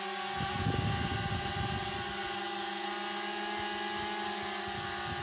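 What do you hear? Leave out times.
Small consumer drone (DJI Mavic Mini) hovering, its propellers giving a steady, high-pitched hum.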